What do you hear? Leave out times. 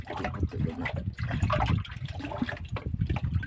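Water sloshing and splashing in a small boat's flooded fish well as a grouper is unhooked and lifted out of it, with irregular knocks and splashes.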